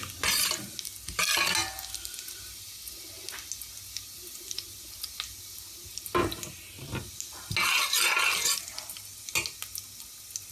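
Whole spices (cumin seeds, bay leaves, peppercorns, cloves) sizzling lightly in hot oil in a stainless steel pot, the tempering stage of a pulao. A steel spatula scrapes and clatters against the pot as they are stirred, loudest near the start and again about seven and a half seconds in.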